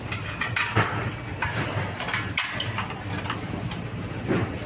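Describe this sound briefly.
Metal dish-rack frame tubes and bolts clinking and knocking as the frame is fitted together by hand: a run of irregular sharp clicks over a steady low hum.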